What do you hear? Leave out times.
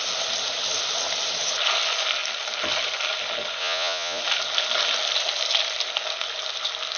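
Carrot slices dropped one by one into a stainless steel pot with light clinks.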